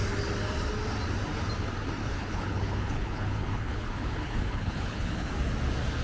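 Steady road traffic noise of a city street, with a constant low rumble.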